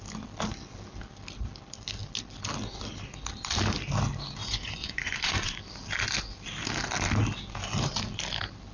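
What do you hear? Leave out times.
Dry bar soap and small soap cubes crushed and crumbled between the fingers: irregular crunching and crackling. It comes in busy spells.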